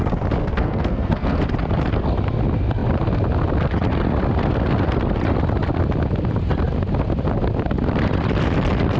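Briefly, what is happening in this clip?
Heavy wind buffeting on the microphone of a motorcycle at highway speed, with engine and road noise underneath, at a steady level.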